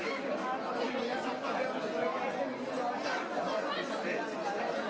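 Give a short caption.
Indistinct chatter of many voices at once, with no single speaker clear: spectators on the sideline and young rugby players talking and calling out.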